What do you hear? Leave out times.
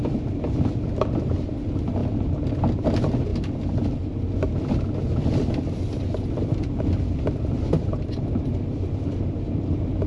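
ATV engine running steadily at low speed over a rough trail, with frequent knocks and rattles as the machine jolts over bumps.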